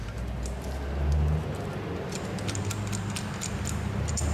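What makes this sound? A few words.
brake caliper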